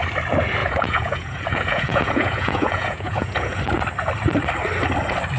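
Footsteps squelching and splashing through mud and wet ground, an uneven run of soft slaps and sharp clicks.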